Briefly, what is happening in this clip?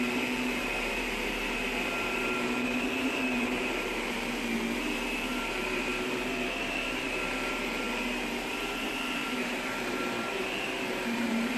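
Upright vacuum cleaner running steadily as it is pushed back and forth over carpet, its motor giving a steady high whine that wavers slightly in pitch.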